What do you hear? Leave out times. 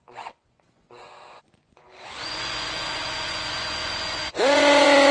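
Cordless drill boring into the bone of a raw tomahawk steak: two short blips of the motor.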